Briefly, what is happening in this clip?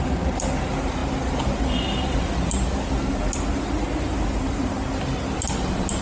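Computer mouse clicking: about eight sharp, scattered clicks, one a quick double, over a faint low room hum.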